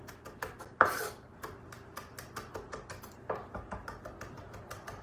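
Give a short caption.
Chef's knife mincing dried sage leaves very fine on a wooden cutting board.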